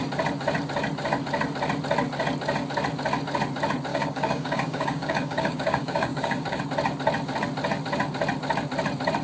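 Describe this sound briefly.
Narrowboat's Lister JP2 two-cylinder diesel engine running steadily under way, with an even, unchanging beat.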